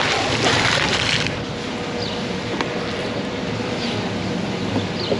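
A heavy fishing magnet on a rope splashes into a river, and the water noise goes on for a second or two. Quiet outdoor background with a faint steady hum follows.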